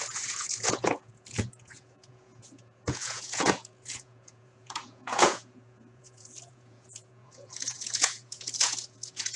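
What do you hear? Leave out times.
Hockey card packs being torn open by hand: wrappers crinkling and tearing in irregular bursts, with sharp clicks as the cards are handled, over a steady low hum.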